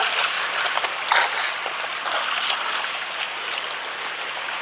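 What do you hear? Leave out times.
Footsteps wading through shallow water over a rocky reef flat: irregular splashes and sloshing with sharp clicks of stones underfoot, over a steady wash of water.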